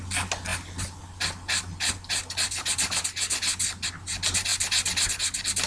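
Felt-tip marker scribbling on paper, colouring in a patch with rapid back-and-forth strokes, several a second.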